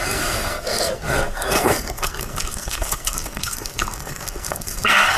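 Whole cooked lamb head being torn apart by gloved hands: irregular wet tearing, squelching and small cracks of meat and bone.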